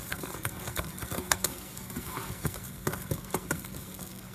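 A utensil stirring thick pancake batter in a bowl, knocking against the bowl in irregular clicks and taps.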